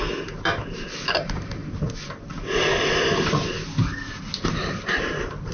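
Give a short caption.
Pencil writing quickly on a paper workbook: short scratches and taps of the pencil tip.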